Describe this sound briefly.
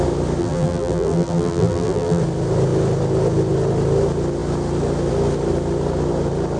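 Airboat's engine and air propeller running loud and steady, its pitch shifting a little now and then.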